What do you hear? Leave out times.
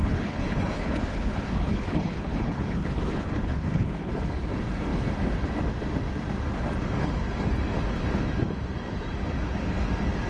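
Freight cars of a manifest train rolling past on steel rails: a steady, loud rumble of wheels on track with repeated clicks as the wheels cross rail joints.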